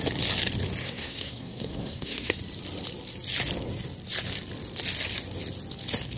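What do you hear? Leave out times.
Plastic bags crinkling and rustling, with small handling knocks, as food is unpacked from a backpack and set out on a mat.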